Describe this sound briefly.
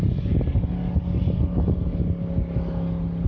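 1989 Vector 24 speedboat's engine running at speed, heard as a steady engine note.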